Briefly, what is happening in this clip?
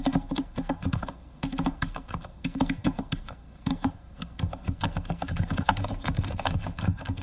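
Continuous fast typing on a mechanical keyboard fitted with Gateron Silent Black linear switches.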